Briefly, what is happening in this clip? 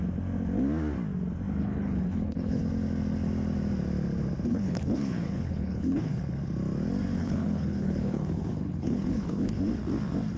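Dirt bike engine revving hard and easing off again and again as the bike is ridden over rough ground.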